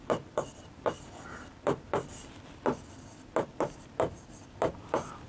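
Marker pen writing on a board: a string of faint, short strokes and taps, irregularly spaced, about two or three a second.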